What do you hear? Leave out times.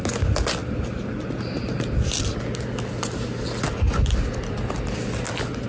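Cardboard box of false nails handled and turned over: irregular rustles, scrapes and sharp clicks of card.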